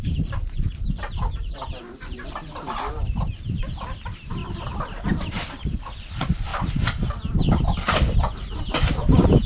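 Chickens clucking, with a run of sharp knocks or taps through the second half.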